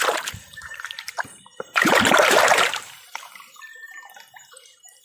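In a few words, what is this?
water splashing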